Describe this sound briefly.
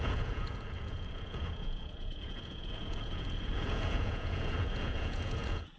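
Enduro dirt bike engine running on a rough off-road trail, its pitch rising and falling as the throttle is worked, with the bike clattering over the ground.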